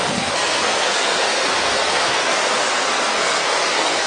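Water pouring over a river weir: a steady, even rush of falling water.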